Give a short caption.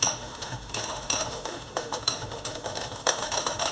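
Wire whisk mixing cake batter in a glass bowl, its wires clicking and scraping against the glass in quick, irregular taps.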